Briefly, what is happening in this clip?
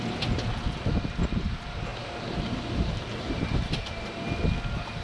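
Golf cart driving along a paved road, with wind buffeting the microphone over the cart's running noise and irregular knocks and rattles.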